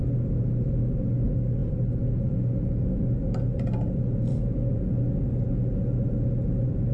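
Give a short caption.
A loud, steady low mechanical drone of kitchen equipment runs throughout. Over it come a handful of short metallic clinks as steel tongs knock against a stainless skillet while meat and cheese sauce are scooped into a roll.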